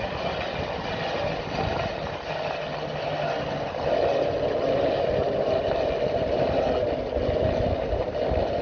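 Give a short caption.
Motorcycle running along a road, its engine under a steady rush of wind over the microphone.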